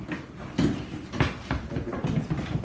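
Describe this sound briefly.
Scattered light clicks, taps and knocks of classroom activity over a low background murmur.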